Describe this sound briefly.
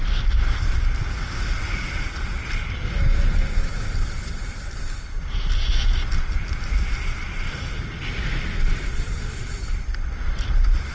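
Skis running on firm, slightly crusty groomed snow.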